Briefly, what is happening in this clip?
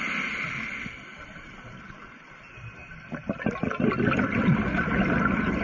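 Scuba diver breathing through a regulator, heard from the camera underwater.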